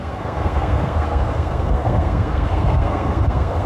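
A train running, a steady rumble that grows louder about a second in, with wind buffeting the microphone.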